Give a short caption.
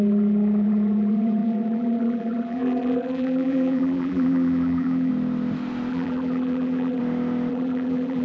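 Nissan Z sports car's V6 engine and exhaust accelerating.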